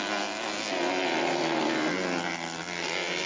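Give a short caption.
Several dirt bike engines running at once, their pitch rising and falling as the riders open and close the throttle around the dirt track.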